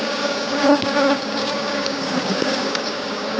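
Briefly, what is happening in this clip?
Honeybees buzzing steadily around an opened hive, with a few sharp clicks and knocks as a hive tool pries loose a frame glued down with propolis.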